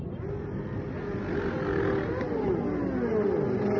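Several sport motorcycles passing in succession, their engines running and revving, with the pitch rising and falling as each bike goes by.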